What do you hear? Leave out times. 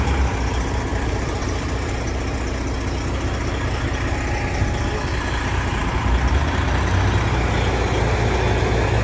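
Semi-truck driving, with a steady low engine drone and road noise.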